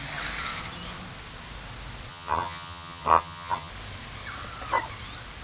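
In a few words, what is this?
magpie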